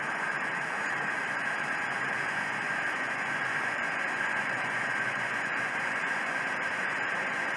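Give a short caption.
Steady rushing of river water, an even unbroken noise with no distinct events.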